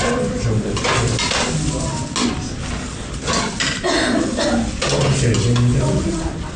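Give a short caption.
Dishes and cutlery clinking and knocking together in many short, irregular strokes.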